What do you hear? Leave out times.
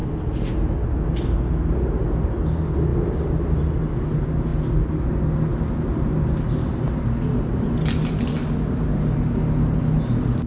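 Steady low rumble of road traffic on the bridge overhead, with a few faint clicks.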